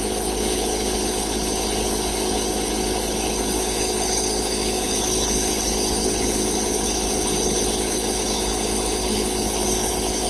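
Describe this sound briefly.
Nebulizer air compressor running with a steady mechanical hum, pumping air through the medication cup to make the mist.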